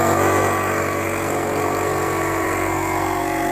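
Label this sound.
vacuum sealer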